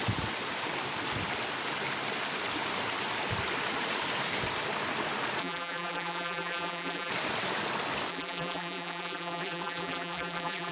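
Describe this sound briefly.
Steady, loud rush of a fast-flowing river right beside the microphone.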